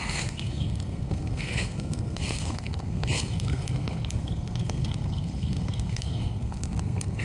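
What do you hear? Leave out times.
Wood campfire crackling, with sharp snaps and pops scattered irregularly over a steady low rumble.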